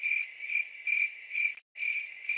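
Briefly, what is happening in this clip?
Cricket-like insect chirping.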